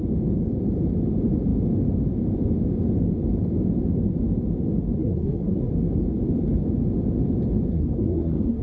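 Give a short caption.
Steady low rumble of engine and airflow noise inside the cabin of an Airbus A320-232 climbing out after takeoff, its IAE V2500 turbofans at climb power.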